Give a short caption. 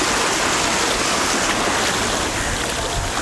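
Surf breaking and washing up a sandy beach, with wind on the microphone.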